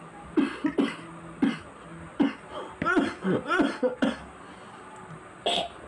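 A young man coughing: several sharp single coughs, then a quicker run of voiced coughs a little past halfway, and one last cough near the end.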